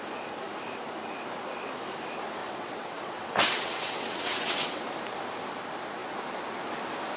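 Burning magnesium shavings flare up all at once about three and a half seconds in: a sudden loud burst of hissing and crackling that lasts about a second and then dies down.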